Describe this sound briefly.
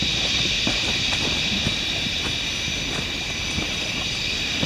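Forest insects buzzing in a steady, high-pitched chorus, with people's voices faint underneath.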